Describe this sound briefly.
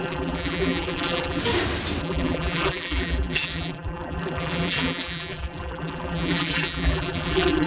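Loaded grain hopper cars rolling past, their steel wheels rumbling on the rails with repeated short high-pitched flange squeals.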